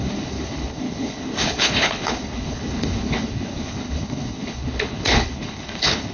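A few short, sharp clicks and taps over a faint low rumble: a small cluster about two seconds in, and the loudest single click about five seconds in.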